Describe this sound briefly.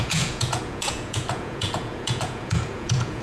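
Typing on a computer keyboard.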